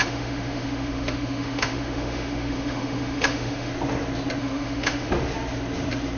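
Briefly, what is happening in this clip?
Gural electric cheese slicer running with a steady motor hum, its carriage sliding across the blade with frequent light ticks.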